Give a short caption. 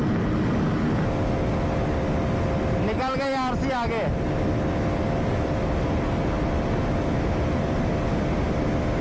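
Single-cylinder 373 cc sport motorcycle engine held flat out near top speed, about 160 km/h, under a heavy rush of wind over the camera.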